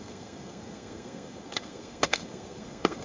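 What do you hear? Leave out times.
A dozen or so light, irregularly spaced clicks of a dark-eyed junco's bill pecking at seed in a metal tray feeder, over a faint steady hiss.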